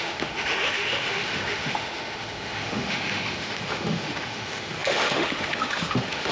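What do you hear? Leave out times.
A hooked tautog being landed in a kayak.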